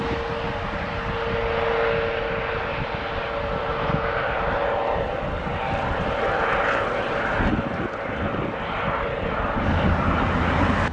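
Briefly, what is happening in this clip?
Police helicopter's turbine engine and rotor running steadily as it flies, with a steady whine over the rotor noise.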